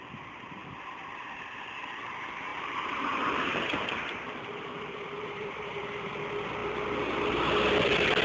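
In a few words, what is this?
bus engine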